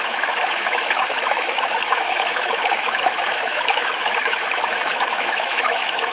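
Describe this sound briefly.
Small stream cascading over rocks: a steady rush of splashing, trickling water.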